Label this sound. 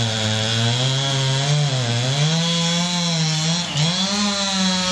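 chainsaw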